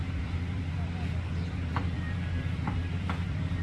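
Street traffic, with a steady low motor-vehicle engine hum that does not change, and faint voices in the background.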